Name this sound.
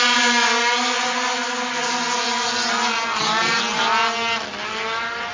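snowmobile engine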